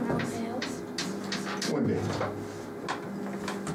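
Stick of chalk striking and scraping on a blackboard in a series of short, sharp ticks as hatch marks are drawn along a line segment.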